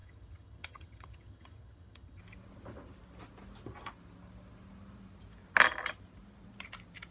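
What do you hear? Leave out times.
Scattered clicks, taps and knocks of a cordless drill, small tools and a piece of driftwood being handled on a wooden workbench.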